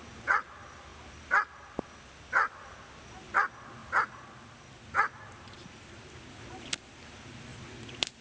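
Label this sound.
dog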